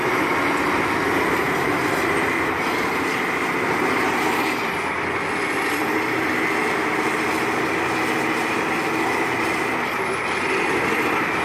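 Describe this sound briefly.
Caterpillar 988F wheel loader's V8 diesel engine running hard close by, revving up and down as the machine works. A faint high whine rises and falls over it.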